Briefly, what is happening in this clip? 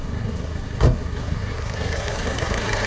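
Ford Fiesta 1.4 TDCi's 1.4-litre four-cylinder turbodiesel idling evenly, steady and no longer misfiring.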